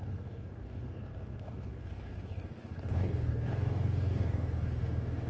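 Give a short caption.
Engine of a small farm utility vehicle running while it drives over rough pasture.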